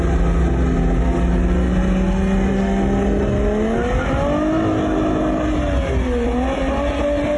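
A car engine being revved and held, its pitch climbing slowly from about two and a half seconds in, dipping briefly about six and a half seconds in, then climbing again.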